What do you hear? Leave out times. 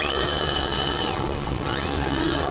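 Drivetrain of a 1:18 scale Fire Horse Wrangler RC crawler whining in short bursts as the throttle is applied.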